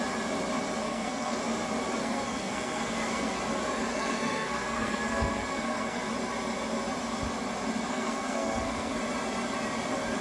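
Steady whirring noise of a motor-driven appliance, an even hiss with faint steady hum tones, and a soft low bump about five seconds in.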